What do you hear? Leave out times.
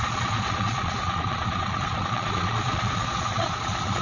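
A steady, engine-like rumble with a pulsing low note and a constant higher hum.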